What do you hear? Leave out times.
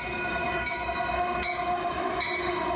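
Union Pacific diesel freight train passing a grade crossing.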